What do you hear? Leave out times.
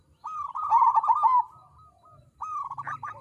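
Perkutut crossing (zebra dove) cooing: short phrases of quick, rattling coos, repeated over and over with brief pauses between them.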